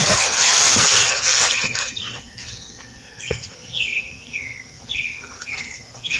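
Two thumps with a rustling rush as bodies crash down onto a trampoline mat, followed by a bird calling a series of about six short downward-sliding chirps.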